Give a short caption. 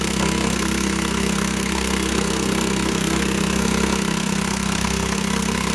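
Small engine running steadily at one speed, as of the engine-driven pump that forces drilling water through the hose and down the borehole rods.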